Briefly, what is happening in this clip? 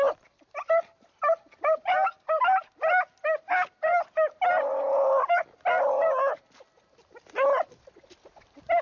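A pack of beagles giving tongue in quick, short yelping barks, several dogs at once, as they work a rabbit's scent trail.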